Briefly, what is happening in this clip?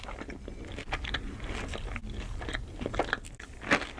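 A person biting into and chewing crispy breaded fried fish and shrimp: a run of crunchy bites with chewing between them.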